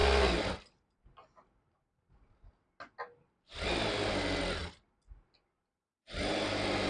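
Jack industrial single-needle sewing machine running in three short bursts of topstitching, each about one to one and a half seconds long, the first the loudest. Between them come faint clicks and rustles as the fabric is shifted under the foot.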